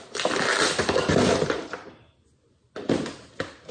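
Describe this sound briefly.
Hard plastic pistol case and its contents clattering as they are handled and packed.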